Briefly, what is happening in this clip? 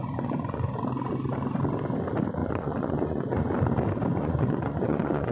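Motorcycle on the move, its engine mixed with heavy wind rush on the handlebar-mounted microphone.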